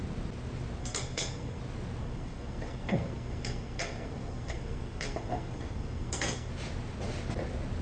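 Irregular light clicks and taps of hands and tools working on a Honda CT90's carburetor and intake during carburetor removal, with a double click about a second in and the loudest a double tap about six seconds in.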